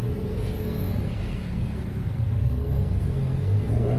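A low, steady rumble of background noise.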